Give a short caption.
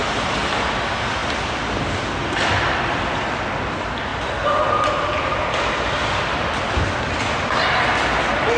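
Ice hockey play in a large, echoing arena: sticks and puck clacking and thudding against the ice and boards in scattered sharp hits, with players' and coaches' shouts.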